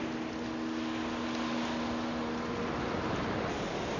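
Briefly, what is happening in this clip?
Surf breaking on a sandy beach, with wind on the microphone.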